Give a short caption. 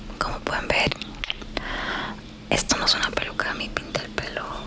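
A woman whispering in Spanish close to the microphone.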